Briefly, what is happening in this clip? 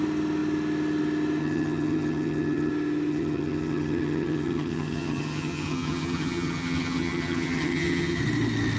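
Twin-turbocharged 5.4-litre V8 of a Ford GT running on a chassis dyno. For the first part it holds steady revs while a high whine falls in pitch.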